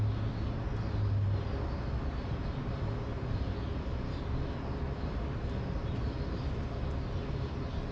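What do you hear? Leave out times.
Gas pressure washer engine running steadily.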